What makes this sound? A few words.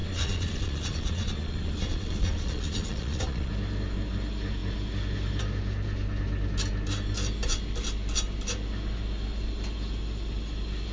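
wire brush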